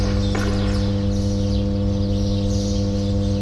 This terminal station is located a few hundred metres away from Qalet Marku Bay, where the submarine cable was pulled ashore in December 2013. At the Terminal Station, electricity from the submarine cable will be received at 220kV and stepped down to 132kV. It is then fed to the Maltese grid via cables passing through a purposely-built 6.5 kilometres tunnel leading to the Kappara Distribution Centre. The cables connecting the Terminal Station to the Distribution Centre comprise three circuits, each with three single core cables in trefoil formation. At the other end of the terminal, the Interconnector cable heads towards Sicily through an 850 metre underground culvert until it reaches Qalet Marku Bay, at Bahar ic-Caghaq.
Some shooting is going on nearby.
(SD702, DPA4060)